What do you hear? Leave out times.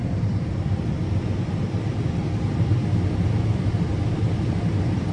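Combine running while harvesting soybeans and unloading on the go, heard from inside the cab: a steady low machine drone of engine, threshing works and unloading auger.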